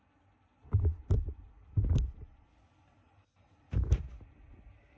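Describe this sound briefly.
Handling noise.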